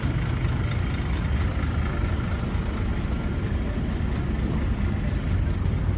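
Heavy diesel engines idling: a steady low rumble. It is heard alongside a large bus on a ferry's vehicle deck.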